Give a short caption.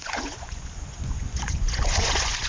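Water splashing and sloshing beside a kayak as a hooked bass is fought on a bent rod.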